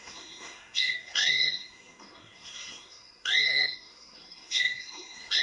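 Spanish Timbrado canary singing in three short phrases with pauses between, about half a second in, near the middle and near the end. Each phrase is a clear note that sweeps up and levels off, the first and last led by a quick run of notes.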